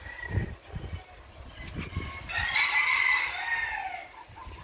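A rooster crows once about halfway through, a call of about a second and a half that falls at the end. A few low bumps come before it.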